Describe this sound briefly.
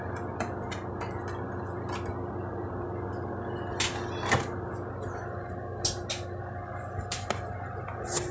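Scattered clicks and knocks over a steady low hum.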